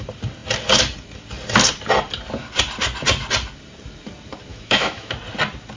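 Chef's knife cutting and scraping a carrot on a wooden cutting board: a string of irregular sharp strokes, with a short pause a little over halfway through before the last few.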